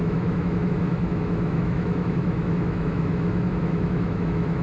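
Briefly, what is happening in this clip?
Airbus A319 cabin noise in flight during the descent: a steady rush of jet engines and airflow with a strong, even low hum and a fainter higher tone, unchanging throughout.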